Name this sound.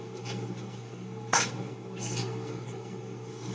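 room tone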